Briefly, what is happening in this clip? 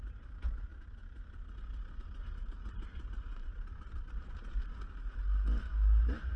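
Dirt bike riding on rough single track: the engine runs steadily and rises with the throttle in several stretches, over a heavy low rumble, with scattered knocks and clatter from the trail.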